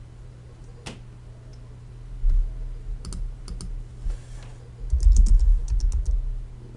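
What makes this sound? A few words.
computer keyboard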